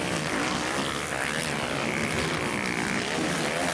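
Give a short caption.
Several motocross bikes racing around the track, their engines revving up and down over and across one another.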